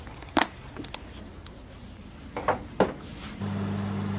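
A plastic food-storage container's lid pressed on and its clip latches snapped shut, a few sharp clicks. About three and a half seconds in, a steady low hum of an electric oven running starts.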